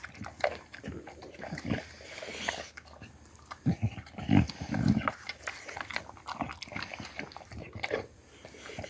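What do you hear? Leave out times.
A Boxer dog eating dry kibble from a steel bowl: irregular crunching and chewing, with a few louder thumps along the way.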